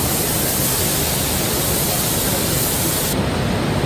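Steady rushing noise from a car-body cleaning booth with rotating ostrich-feather rollers. A higher hiss runs over it for about the first three seconds and cuts off abruptly.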